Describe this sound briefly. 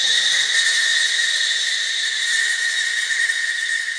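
A brief snickering laugh.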